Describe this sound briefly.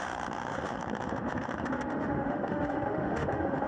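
Motorcycle engine running under way with wind rushing past the camera.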